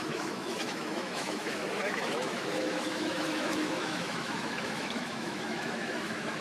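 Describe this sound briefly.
Indistinct voices over a steady rushing outdoor noise, with scattered faint clicks.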